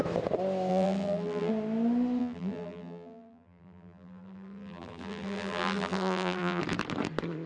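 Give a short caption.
Rally cars passing one after another at speed, engines revving high and dropping away between gear changes. The passes are split by short dips.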